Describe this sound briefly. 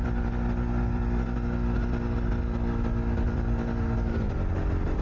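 Motor vehicle engine running steadily on the road.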